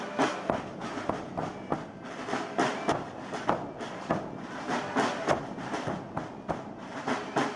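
Several Portuguese bombos, large rope-tensioned bass drums, beaten together in a fast, driving, unbroken rhythm of drum strokes.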